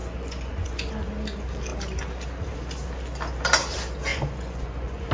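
Eating sounds: soft chewing and noodles being slurped, with small clicks of chopsticks against a bowl. The sharpest click comes about three and a half seconds in, another near the end.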